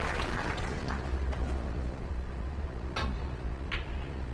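Audience applause dying away into a hushed arena, with two short sharp clicks about three and four seconds in.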